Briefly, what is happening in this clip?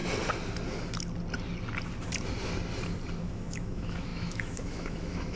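Close-miked mouth sounds of someone eating fettuccine alfredo: wet chewing and lip-smacking, with many irregular sharp clicks, over a steady low hum.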